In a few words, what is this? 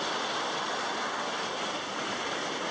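waterfall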